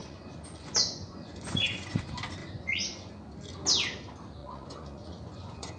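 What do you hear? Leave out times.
Caged red-crested cardinals calling.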